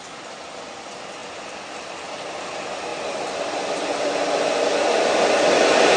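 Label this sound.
electric locomotive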